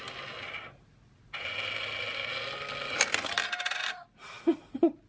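Itazura calico-cat coin bank taking a quarter: its small battery motor whirs as the cat's paw comes out and drags the coin off the fish-shaped plate. A metallic coin clink comes about three seconds in, with a few light clicks near the end.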